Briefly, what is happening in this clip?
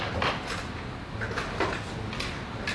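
Scattered clicks and knocks of equipment being handled and set down on a desk as a soldering station is set up.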